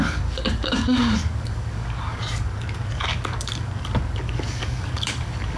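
A person chewing mouthfuls of creamy fettuccine alfredo close to the microphone, with scattered small wet mouth clicks.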